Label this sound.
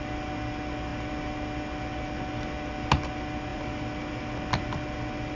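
electrical hum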